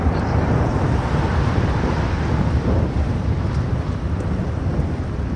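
Steady wind buffeting on the microphone of a camera mounted on top of a moving Mango velomobile, with the velomobile's road noise underneath.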